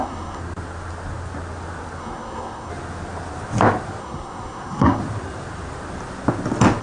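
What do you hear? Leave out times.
Kitchen knife knocking on a cutting board as a cucumber is sliced.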